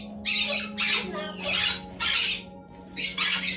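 White cockatoo giving a run of short, rasping squawks, about two a second, with a brief pause near the end.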